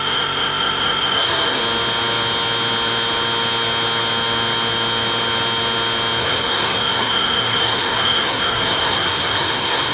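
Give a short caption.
Electric motor and propeller of a Bixler 3 model plane running steadily with a high whine. The pitch shifts in small sudden steps a few times as the throttle changes.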